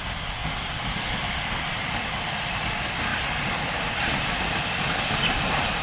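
GWR King class 4-6-0 steam locomotive No. 6023 King Edward II running slowly along the line. Its wheels and motion rumble on the track, growing steadily louder as it approaches.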